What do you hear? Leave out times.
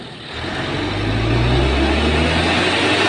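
Diesel engine of a tipper truck stuck in mud, revved hard again and again as the truck tries to drive out, its pitch rising and falling with each surge.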